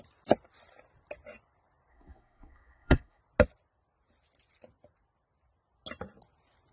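A garlic bulb broken apart under a cleaver on a wooden cutting board: the papery skin crackles as the blade presses down, then two sharp knocks about half a second apart, a little after three seconds in. More crackling of dry skin comes near the end as cloves are pulled off by hand.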